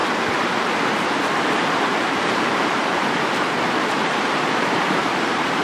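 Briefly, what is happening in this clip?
Creek water rushing over rocks, close by.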